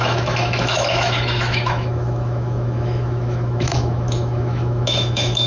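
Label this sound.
paintbrush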